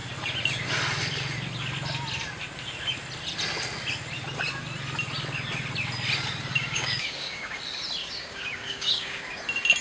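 Birds chirping in many short calls, over a low steady hum that cuts off about seven seconds in.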